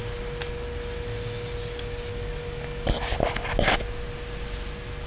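A faint steady hum, with a short cluster of knocks and clicks about three to four seconds in, from hoses and parts being handled around the engine.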